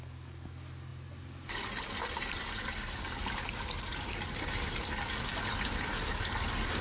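Gasoline pouring through a plastic funnel into a small engine's fuel tank. The pour starts suddenly about a second in and grows slowly louder as it flows. Before it there is only a low steady hum.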